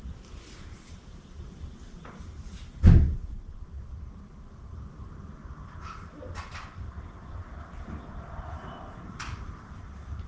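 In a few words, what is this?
door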